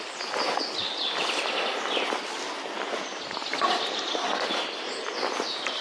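Footsteps on dry leaf litter and twigs, with sharp clicks and crackles as the walker moves. Small birds sing short high trills, one phrase about half a second in and another near the end.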